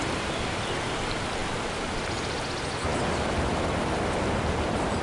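Steady, even rushing noise of outdoor ambience, with a slight shift in its tone about three seconds in.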